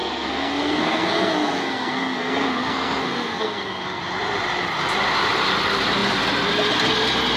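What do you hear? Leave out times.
Heavy tractor-trailer trucks driving past with engines and tyres running.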